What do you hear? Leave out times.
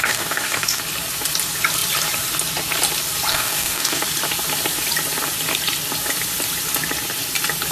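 Bánh tiêu dough deep-frying in a pan of hot oil: a steady sizzle with many small crackles and pops, as hot oil is ladled over its top.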